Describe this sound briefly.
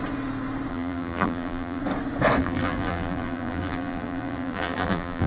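Hydraulic excavator's diesel engine running steadily as its grapple swings and loads logs onto a trailer, with clusters of heavy wooden knocks and clunks as logs are dropped and bumped into place.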